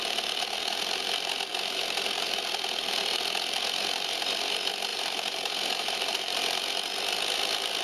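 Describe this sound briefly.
Tamiya Ford F350 4x4 RC truck's electric motor and gearbox running steadily with a constant whine. It is recorded close up from a camera strapped onto the truck's body.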